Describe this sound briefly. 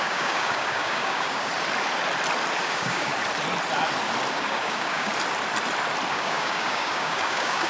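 Steady rush of flowing river water.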